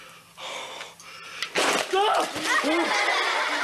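Children's voices shouting and squealing excitedly, starting suddenly about halfway in after a quieter first half.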